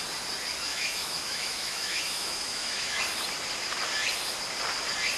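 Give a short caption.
Insects trilling steadily on one high, finely pulsing note, with scattered short chirps and ticks over the outdoor ambience.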